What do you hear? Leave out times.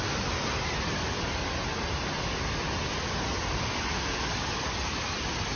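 Waterfall plunging into a canyon: a loud, steady rush of falling water.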